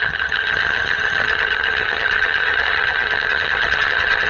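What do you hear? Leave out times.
Sewing machine running fast.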